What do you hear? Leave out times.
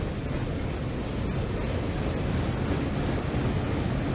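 Freight cars (gondolas, boxcars and autoracks) rolling past: a steady rumble of steel wheels on rail, with repeated clicks as the wheels cross rail joints.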